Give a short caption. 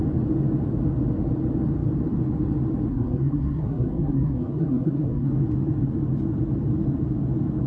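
Steady cabin noise of a Boeing 757-300 in flight, heard from inside the cabin: the low hum of the engines mixed with rushing airflow, unchanging throughout.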